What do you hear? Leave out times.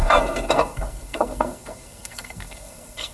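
A wrench clicking and clanking on a bolt of a Kubota tractor's diesel engine, in three short bursts.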